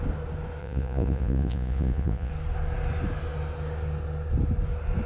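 Wind buffeting the microphone in irregular low gusts, over a steady low hum with a faint constant tone.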